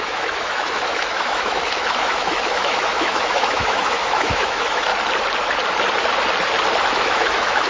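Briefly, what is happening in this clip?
Steady splashing of running water, as from a pool's spillover water feature.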